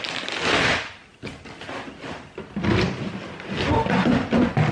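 Plastic bag crinkling as a bagged horse rug is handled, then rummaging inside a cardboard shipping box, with a run of short knocks and rustles loudest about four seconds in.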